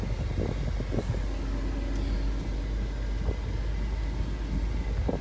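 Car cabin noise while driving: a steady low rumble of engine and road noise inside the moving car.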